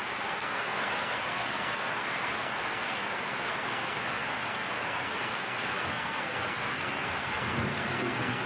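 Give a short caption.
Heavy rain pouring steadily.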